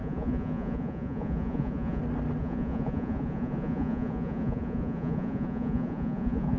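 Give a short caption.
Steady road and engine noise heard inside a car cruising on a highway, with a constant low hum, played back at double speed.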